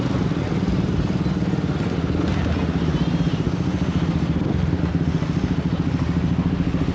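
Road traffic crossing railway tracks: the engines of motorcycles, minibuses and cars running as they pass close by, a steady low drone with a fast pulsing beat. A single sharp click comes right at the end.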